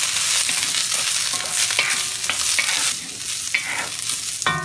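Sliced chayote sizzling in hot oil in a cast-iron wok, stirred and tossed with a wooden spoon that scrapes and taps against the pan.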